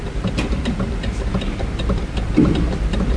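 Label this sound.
ticking mechanism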